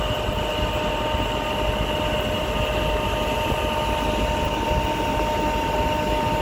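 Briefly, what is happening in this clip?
Truck-mounted disinfectant mist cannon running with its big fan giving a steady, high whine over the low rumble of traffic.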